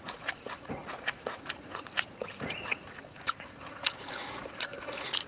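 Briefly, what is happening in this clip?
A person biting and chewing curried pork ribs, tearing meat off the bone, with many irregular sharp mouth clicks.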